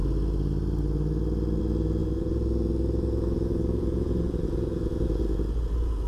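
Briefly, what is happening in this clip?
Yamaha YZF-R1M's crossplane inline-four through an Akrapovic full exhaust system, heard from the rider's seat while riding in traffic. The revs rise and fall several times as the bike pulls away and slows.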